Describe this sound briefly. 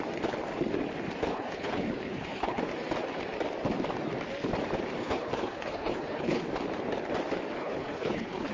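Fireworks going off uncontrolled at close range, at ground level: a dense, unbroken barrage of overlapping cracks and bangs, many charges igniting at once.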